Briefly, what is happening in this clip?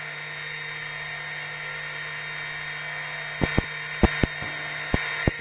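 Industrial sewing machine running with a steady whine as it sews tulle.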